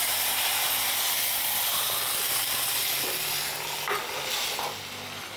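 Water poured into a hot clay pot of fried fish, salt and spices, hissing and sizzling as it hits the hot oil, loudest at first and dying down over the next few seconds. A short knock about three and a half seconds in.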